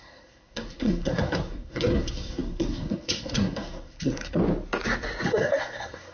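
A cat's paws knocking and scrabbling against a glass patio door as it swipes at the glass, a burst of thumps starting about half a second in and going on in uneven bursts. A few short chirping calls come near the end.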